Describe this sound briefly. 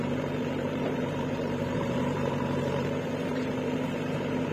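JCB 3DX backhoe loader's diesel engine running steadily at an even speed.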